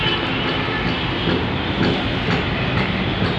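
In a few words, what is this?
ambient noise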